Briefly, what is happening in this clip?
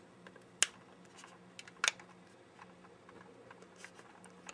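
Plastic pry tool working the rubber surround off a camera's viewfinder: scattered sharp clicks and short scrapes of tool against rubber and plastic.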